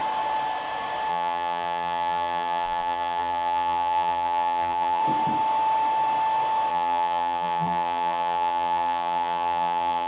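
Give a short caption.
Handheld electric hair dryer running steadily, a constant whine over rushing air, with a few light knocks now and then.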